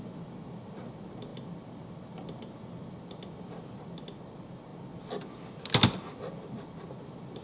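Sparse clicks on a computer keyboard and mouse: single key presses and clicks spaced about a second apart, with one louder knock about five and a half seconds in.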